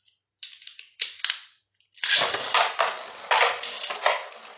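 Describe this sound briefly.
Two Beyblade Burst spinning tops clashing in a plastic stadium bowl: rapid, irregular clicking and clattering as they strike each other and the bowl wall.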